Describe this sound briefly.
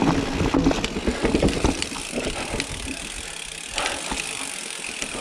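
Mountain bike ridden over rough ground.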